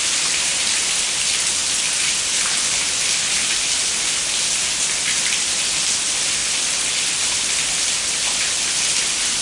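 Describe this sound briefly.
Heavy rain falling steadily, a dense, even hiss of many drops that holds the same level throughout.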